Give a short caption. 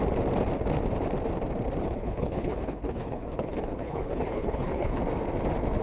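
Aprilia Sportcity Cube 250 scooter on the move.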